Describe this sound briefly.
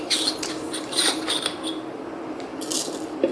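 Hand coffee grinder being handled as its grounds cup is taken off: scattered light clicks, taps and small scrapes of the metal and plastic parts, over a faint steady hum.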